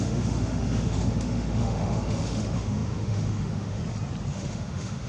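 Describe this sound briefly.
Steady low rumbling background noise, with a few faint crackles on top.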